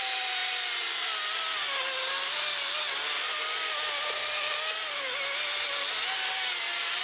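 DeWalt 60 V brushless battery chainsaw cutting through a log: a steady motor-and-chain whine that drops in pitch under load about half a second in, then rises again near the end as the chain cuts free.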